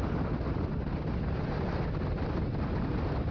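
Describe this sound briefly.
Mk4 Ford Fiesta stock car's engine running hard at racing speed, heard from inside its stripped cabin, its pitch rising and falling gently, under loud, steady road and wind noise.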